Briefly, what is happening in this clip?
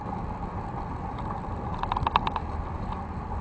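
City bike rolling along an asphalt bike path, picked up through a handlebar-mounted camera.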